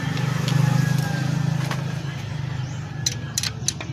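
A motor vehicle engine running in the background with a steady low hum that swells about a second in. Near the end come a few sharp metallic clicks as a ring spanner is set on a rocker-arm adjuster locknut.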